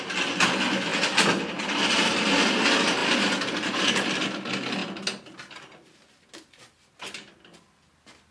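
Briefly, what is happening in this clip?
Mover's dolly casters rolling over a concrete floor under a heavy 42-inch two-stage snowblower.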